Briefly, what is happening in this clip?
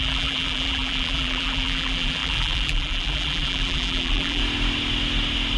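Single-cylinder dual-sport motorcycle engine running under way, with rushing wind noise. The engine pitch holds steady.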